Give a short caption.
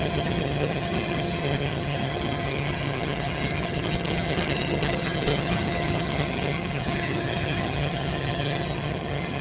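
Freight train of CSX coal hopper cars rolling past at close range.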